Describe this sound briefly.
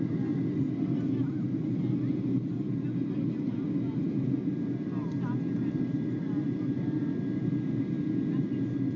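Jet airliner cabin noise in flight: the steady low rumble of the engines and rushing air, with a faint steady high whine over it.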